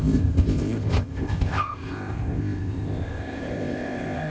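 Car engine revving and accelerating, its pitch rising and falling as the engine speed changes. It is loudest in the first second or so, then settles into steady driving.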